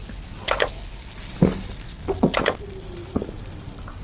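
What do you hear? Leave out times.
Close-up gulps of a drink being swallowed from a glass mug.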